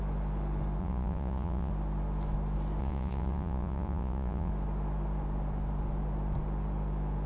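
Steady low hum and hiss of room background noise, with a few faint ticks.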